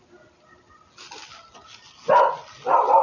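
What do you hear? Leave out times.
A dog barking.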